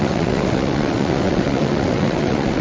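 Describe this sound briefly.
Ocean surf breaking and washing up onto a sandy beach: a steady rush of water with slight swells in loudness.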